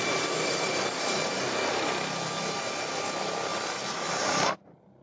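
MD 902 Explorer air ambulance helicopter running on the ground, a loud, steady rushing noise of the turbines and rotor wash with a faint whine. The sound drops out for about half a second near the end.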